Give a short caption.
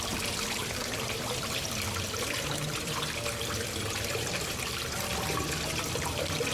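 Water trickling and splashing steadily from a floating marble sphere fountain, welling out from under the 12-inch ball and spilling over a stone base into the basin.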